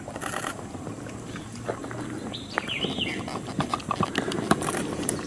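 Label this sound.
outdoor ambience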